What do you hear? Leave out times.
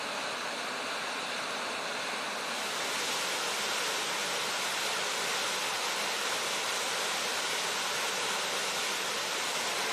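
Water rushing out through a river sluice, a steady churning white-water rush where the drop in height makes the outflow turbulent.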